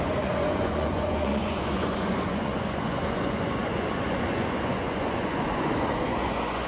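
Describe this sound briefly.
Gatwick Express Class 387 Electrostar electric multiple unit running past on the line below, a loud, steady train noise throughout.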